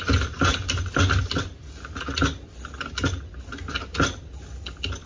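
Hand-pumped hydraulic cable lug crimper at work: a string of sharp mechanical clicks, about one or two a second, from the handle strokes as the dies are driven closed on a 2/0 cable lug.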